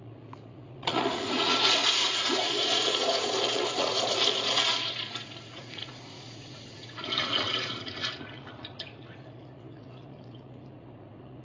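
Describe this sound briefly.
Kohler Dexter urinal flushing through its flushometer valve.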